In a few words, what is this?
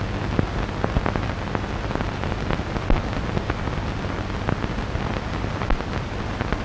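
tape hiss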